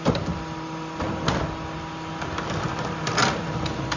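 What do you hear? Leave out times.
Ez-Pack Apollo rear-loader garbage truck idling with a steady hum while items are loaded at the rear: sharp clanks and bangs as cardboard goes into the hopper and the hydraulic cart tipper lifts and dumps a wheeled trash cart.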